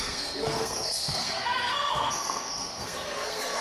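Basketball being dribbled on a wooden gym floor, with players' voices calling out, all echoing in a large hall.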